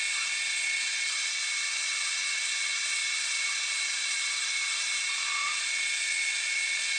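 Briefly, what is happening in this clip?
Metal lathe starting up.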